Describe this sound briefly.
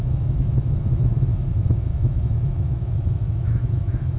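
Steady low rumble of outdoor background noise.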